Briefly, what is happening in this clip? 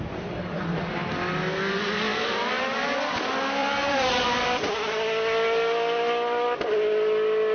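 Hill-climb racing cars' engines at high revs, the pitch climbing through each gear and dropping back at the shifts.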